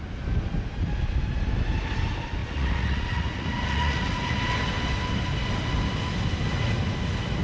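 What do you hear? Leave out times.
Airbus A320neo-family airliner's turbofan engines spooling up to takeoff power for the takeoff roll.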